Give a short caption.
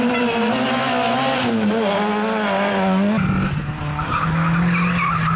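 Rally car engines revving hard, their pitch rising and falling through gear changes, with tyres squealing and skidding as several cars in turn are driven flat out through corners.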